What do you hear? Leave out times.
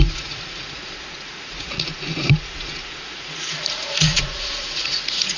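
Several sharp knocks and thumps at irregular intervals, with light rustling between them.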